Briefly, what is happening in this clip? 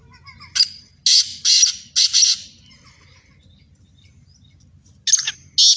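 Black francolin (kala teetar) calling.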